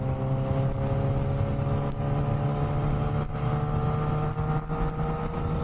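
Suzuki GSX-S1000's remapped inline-four engine heard from the saddle through its Firetong aftermarket exhaust while riding. The engine note rises slowly and steadily in pitch as the bike gains speed.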